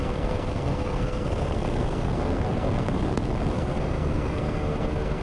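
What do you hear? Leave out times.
Motorcycle engine running at highway speed, about 100 km/h, under steady wind rush on the camera microphone.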